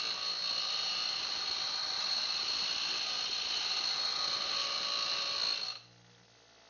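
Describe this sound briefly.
A hex screwdriver bit spinning in a drill chuck ground against a coarse 36-grit bench grinder wheel.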